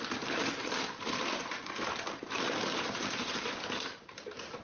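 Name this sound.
paper bag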